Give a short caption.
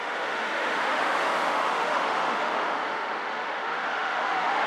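Traffic noise from passing vehicles, swelling and fading in several waves as they go by.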